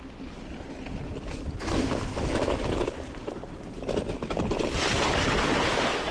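Mountain bike tyres rolling over a dirt trail, then splashing through a shallow creek crossing, loudest about five and a half seconds in.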